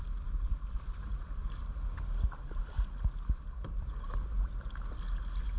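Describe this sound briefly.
Wind buffeting the microphone with a heavy low rumble over choppy water lapping against a kayak hull, with scattered small splashes.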